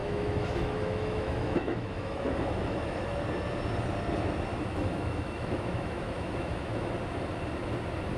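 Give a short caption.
Keikyu 1500 series train's Mitsubishi IGBT-VVVF inverter and traction motors whining as the train accelerates, heard inside the car, with several tones climbing steadily in pitch.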